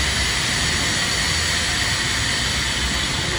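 Car-wash vehicle lift running steadily as it lowers the car, a constant low hum with a hiss over it that begins to die away near the end as the car reaches the floor.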